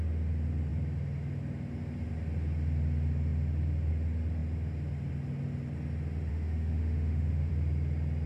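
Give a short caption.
Light propeller airplane's engine and propeller droning steadily, heard inside the cabin.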